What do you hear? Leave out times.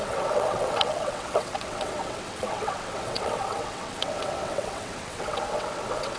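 Muffled underwater water sounds picked up by a camera held under the sea while snorkeling, with scattered small clicks and knocks.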